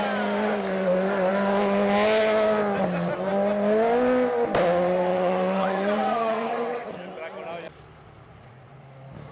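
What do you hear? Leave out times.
Rally cars at full throttle on a gravel stage, engines revving up and dropping in pitch through gear changes, with gravel spraying from the tyres.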